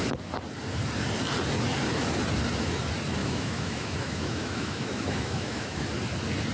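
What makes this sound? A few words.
noise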